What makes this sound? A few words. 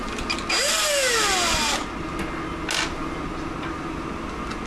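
drill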